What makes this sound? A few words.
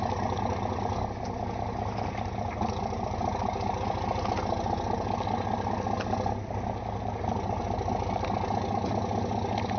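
boat engine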